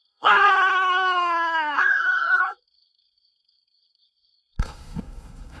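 A cat's loud, drawn-out yowl, sliding slightly down in pitch, breaking into a much higher shriek that drops away at its end, the sound of a cat confrontation. Near the end, faint knocks and tapping.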